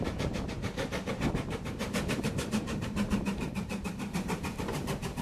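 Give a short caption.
Steam locomotive running in.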